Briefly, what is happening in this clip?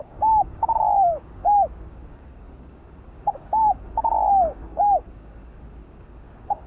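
Spotted dove cooing.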